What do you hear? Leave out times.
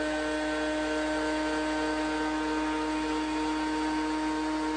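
DeWalt DW735 thickness planer fitted with a Shelix helical insert cutterhead, running on its finishing setting with a loud, steady whine.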